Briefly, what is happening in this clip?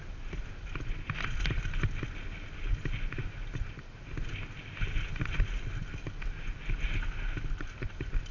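Downhill mountain bike rolling fast over a dry, stony dirt trail: tyres rattling on gravel and rock, with rumbling wind buffeting the microphone.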